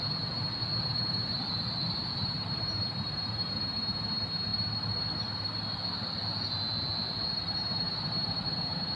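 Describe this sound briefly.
Insects chirring in one steady, high-pitched drone.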